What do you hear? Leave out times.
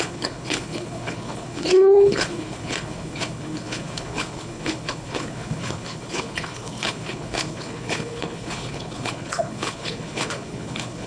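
Close-up eating sounds: chewing of crispy fried chicken and raw green onion, with a run of sharp crunchy bites.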